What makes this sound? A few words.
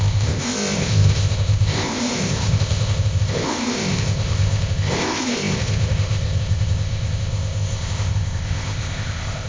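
motorcycle engine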